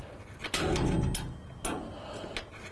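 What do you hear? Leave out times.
Irregular knocks and clanks of a metal catalytic converter shield being handled and pushed into place against a car's underbody, with two denser bursts of clatter.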